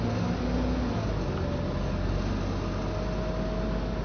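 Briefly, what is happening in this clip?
Scania OmniCity diesel bus running and moving through traffic, heard from inside the passenger saloon: a steady low engine drone with whining tones that rise and fall in pitch as the bus speeds up and slows down.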